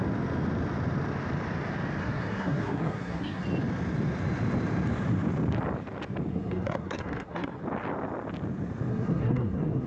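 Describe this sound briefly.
Riding a motorcycle through city traffic: steady engine and road noise.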